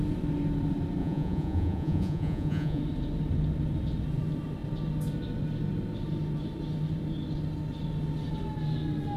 Buchberger Str., Berlin, Deutschland - S5 Recording, Station Lichtenberg
This recording was done inside the S5, with a zoom microphone. The recording is part of project where i try to capture the soundscapes of public transport ( in this case a train)